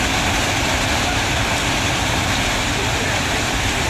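Steady rushing of a flash flood: muddy water carrying rocks and debris down a mountain stream channel.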